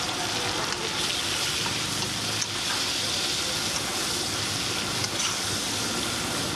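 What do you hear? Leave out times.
Sliced shallots and garlic sizzling in oil in a pot, stirred with a ladle that clicks and scrapes against the pot now and then.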